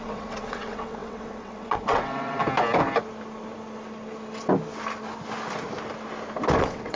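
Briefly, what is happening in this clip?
Cabin sounds of a parked Mercedes 300 TE estate (S124) as the driver gets in.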